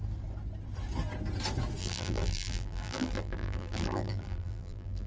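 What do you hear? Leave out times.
Sheet-steel tower chassis clanking and clinking as it is handled and tipped over onto its side: a run of sharp metallic knocks.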